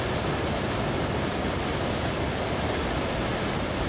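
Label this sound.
waterfall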